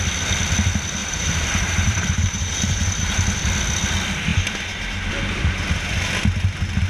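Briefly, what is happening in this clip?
Go-kart engine running at race pace, heard close up from on board, its pitch rising and falling with speed through the corners and straights.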